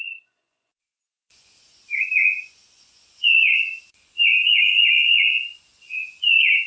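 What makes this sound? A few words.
tufted titmouse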